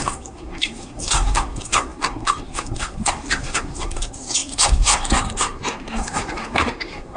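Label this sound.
snack chewing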